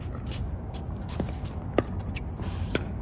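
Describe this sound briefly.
Pickleball rally: sharp pops of paddles striking the hard plastic ball.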